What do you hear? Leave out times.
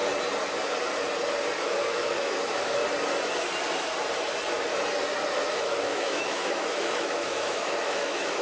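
Handheld hair dryer running steadily, blowing hair dry over a round brush.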